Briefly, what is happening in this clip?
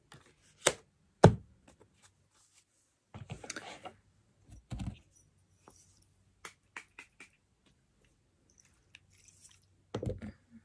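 Tarot cards handled and set down on a cloth-covered table.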